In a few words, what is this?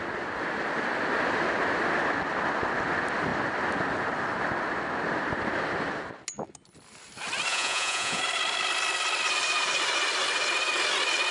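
ice auger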